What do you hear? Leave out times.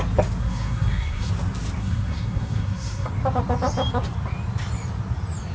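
Jersey Giant chickens clucking softly.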